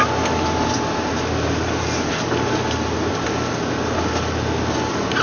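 A boat's engines droning steadily, heard from inside the enclosed wheelhouse while the boat is under way. There is a low hum and a faint steady whine.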